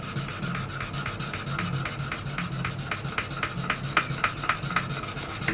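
Sandpaper on a lollipop stick rubbed back and forth by hand over the edge of a nickel-plated watch case held in a vise: a rhythmic scraping of about three strokes a second that stops near the end.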